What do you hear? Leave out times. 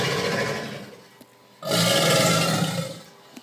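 Alligator giving long, deep, rough calls during mating: the tail of one call.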